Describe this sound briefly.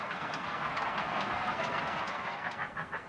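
GWR 'Dukedog' 4-4-0 steam locomotive working hard with a train, its chimney exhaust beats fast and even, growing louder as it approaches.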